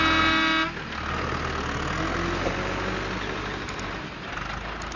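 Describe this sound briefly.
Heavy vehicle engine running steadily at a low pitch.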